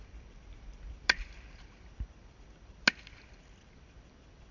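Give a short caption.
A wooden stick striking thin pond ice again and again.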